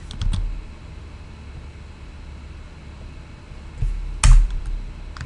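Computer keyboard and mouse clicks: a few soft clicks near the start, one loud sharp click about four and a half seconds in, and a fainter one about a second later.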